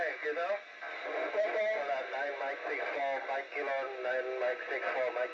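Amateur radio operators' voices heard over an FM satellite downlink from SO-50, exchanging call signs and signal reports, in continuous speech with steady background hiss.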